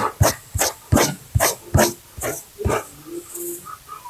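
A quick, uneven series of faint short clicks or taps, about three a second, stopping about three seconds in.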